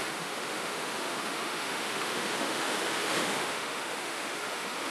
Neringos sav., Lithuania - The Beach at Night
Recordist: Saso Puckovski
Description: On the beach on a calm morning. Waves crashing. Recorded with ZOOM H2N Handy Recorder.
27 July, 03:52